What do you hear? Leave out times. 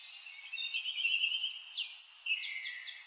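Songbirds singing: overlapping phrases of quick trills, chirps and short whistles that come and go in bursts.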